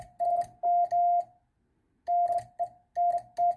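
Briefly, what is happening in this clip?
Morse code sent on a semi-automatic 'bug' key set to 50 words a minute: a steady mid-pitched sidetone keyed in rapid dots and dashes, with the key's contacts clicking at each mark.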